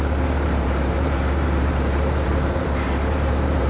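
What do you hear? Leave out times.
Steady low mechanical hum with an even rushing noise from running barn equipment.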